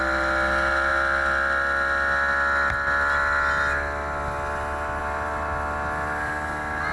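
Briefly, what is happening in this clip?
Small motorboat's engine running at speed.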